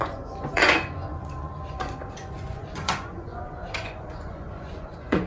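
Irregular metallic clicks and clinks from handling and fitting an industrial sewing machine head on its table: about six sharp knocks, with the loudest near the end.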